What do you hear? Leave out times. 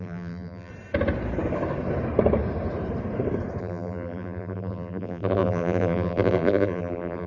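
Gunfire.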